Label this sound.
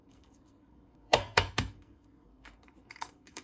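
knife chopping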